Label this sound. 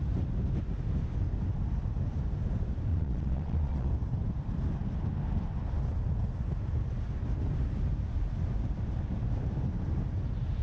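car wind noise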